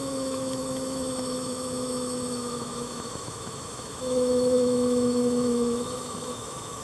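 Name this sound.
humming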